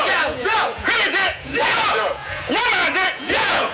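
A group of men shouting loud calls one after another in a ritual invocation of curses, several voices together.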